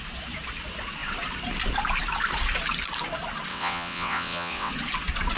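Shallow mountain stream trickling over and between rocks, with a few small clicks through the middle.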